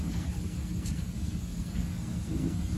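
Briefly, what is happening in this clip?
Steady low rumble with a constant low hum underneath: room background noise in the pause.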